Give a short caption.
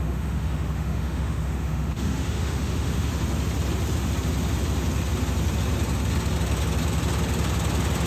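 Heavy farm-machinery engine running steadily at a constant speed, a deep hum with a broad hiss over it.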